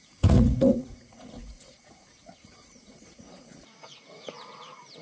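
Heavy wooden log dropped to the ground about half a second in: a loud thud and a second knock as it bounces. Later, chickens clucking, with repeated high, falling cheeps.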